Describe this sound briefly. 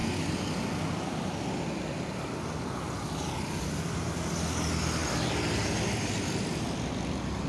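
Road traffic on a highway: cars and trucks going by one after another, each swelling and fading as it passes, over a steady low engine rumble.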